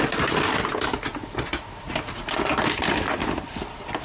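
Ration packaging crinkling and rustling in irregular spurts as the heated meal pouch is pulled out of its flameless heater bag and handled. The handling is busiest in the first second and again around three seconds in.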